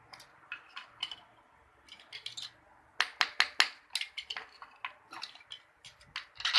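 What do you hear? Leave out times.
A run of sharp clicks and taps from handling small metal parts.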